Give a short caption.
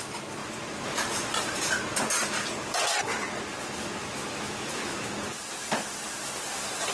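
Kitchen work sounds.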